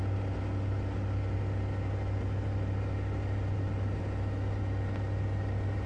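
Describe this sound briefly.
Car driving at steady highway speed, heard from inside the cabin: a steady low drone of engine and tyre noise.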